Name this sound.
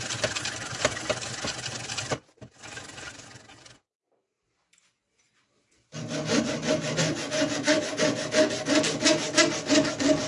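file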